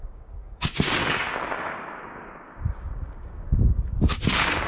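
Two rifle shots from a Colt AR-15A2 with a 20-inch barrel firing 5.56 NATO PMC 62-grain ammunition, about three and a half seconds apart. They are heard from beside the target 100 yards downrange. Each is a sharp crack, with a second crack just after it, followed by a long rolling echo.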